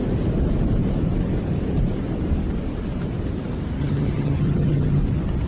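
Thunder rumbling low and continuously over steady rain, swelling louder about four and a half seconds in.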